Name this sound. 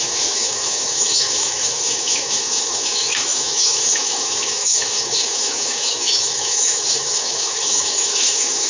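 water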